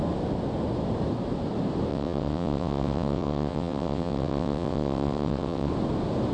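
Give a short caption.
Steady rushing of a shallow, rocky river flowing over stones and rapids.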